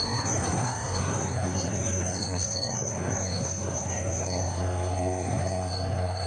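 Large crawler bulldozer's diesel engine running steadily as it pushes drifted sand off the road, a constant low hum with faint high squeals above it.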